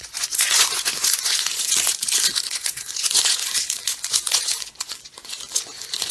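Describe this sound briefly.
Cellophane shrink-wrap being picked at, torn and crumpled off a card-deck box.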